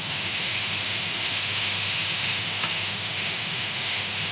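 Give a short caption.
Raw ground pork frying in hot oil with onion and garlic in a pan, stirred with a wooden spatula.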